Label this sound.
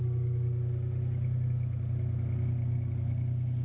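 car engine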